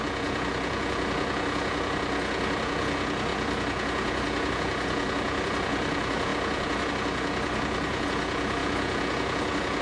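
Fire apparatus engine running steadily at a constant pitch, a dense even mechanical hum.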